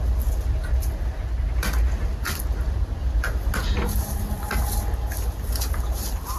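Hens pecking at the ground: irregular, sharp taps of beaks on a concrete and straw floor, a few louder than the rest.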